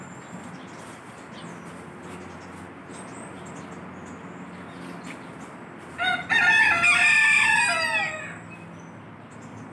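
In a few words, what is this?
rooster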